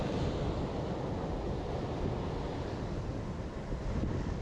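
Sea surf breaking and washing against a rocky shore, a steady loud rush, with wind buffeting the microphone.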